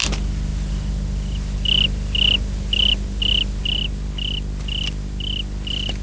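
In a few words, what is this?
cricket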